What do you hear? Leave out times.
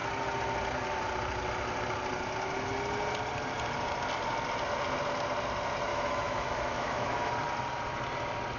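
Bridgeport EZ-Trak DX CNC knee mill running under power: a steady motor hum with a whine.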